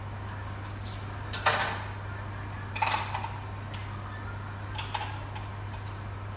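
A few short clatters of kitchen utensils and dishes handled on a countertop, the loudest a little under one and a half seconds in, others about two and a half and four and a half seconds in, over a steady low hum.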